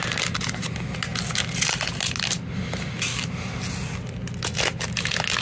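Foil Pokémon card booster packs and a wrapper crinkling as they are handled, in a run of quick crackles that thin out in the middle and pick up again near the end.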